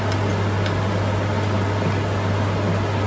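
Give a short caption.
Steady electric hum with an even rush of noise from a kitchen appliance running at the stove, with a few faint clicks of a wooden spatula stirring in a frying pan.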